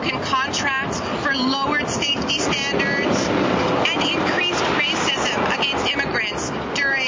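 A woman speaking at a microphone in an even, declaiming voice, with a steady hum of city traffic behind her.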